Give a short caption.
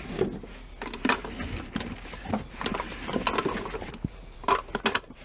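Irregular metallic clanks, clicks and knocks of tools and a trolley jack being handled and positioned under a car during a clutch job.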